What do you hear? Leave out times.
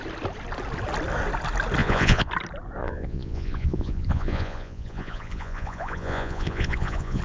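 Sea waves lapping and splashing right at a microphone held at the water's surface, with wind rumbling on the microphone.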